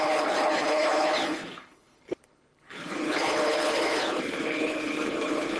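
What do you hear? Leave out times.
Power drill with a drill-and-countersink bit boring a pilot hole into a hardwood runner strip.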